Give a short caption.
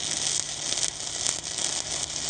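Stick-welding arc from a 1/8-inch 7018 electrode burning at about 120 amps, a steady crackling sizzle, as a tack weld is bridged across the joint.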